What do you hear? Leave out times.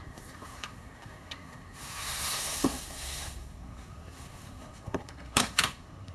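A plastic laser printer being turned around on the cardboard box it stands on.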